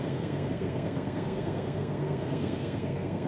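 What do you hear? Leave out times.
RC model aircraft engines.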